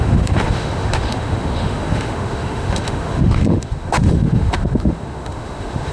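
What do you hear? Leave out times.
Wind buffeting the microphone, a steady low rumble.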